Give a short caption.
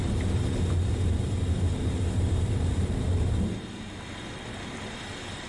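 Belanger Saber touch-free car wash running a pre-soak pass, heard from inside the car: a loud, steady rumble of the machine and its spray on the roof and glass.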